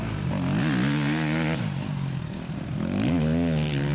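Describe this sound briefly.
Husqvarna factory motocross bikes riding the track, their engines revving up and down through the gears.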